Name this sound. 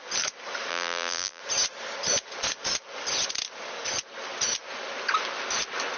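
hand tools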